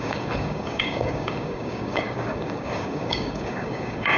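Wooden rolling pin rolling laminated croissant dough on a granite counter: a quiet rolling sound with a few scattered light clicks and knocks, the sharpest near the end.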